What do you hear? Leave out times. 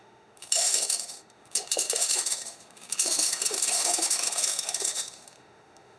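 Colourful glass beads poured from a jar into a tall glass vase of water, clattering and clinking against the jar and vase in four bursts.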